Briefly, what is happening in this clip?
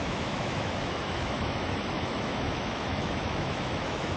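Water pouring over a small dam and waterfall: a steady, even rushing that holds at one level throughout.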